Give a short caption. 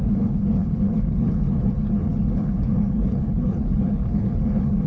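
Steady low rumble of wind and tyre noise from riding a bicycle, with a few faint clicks.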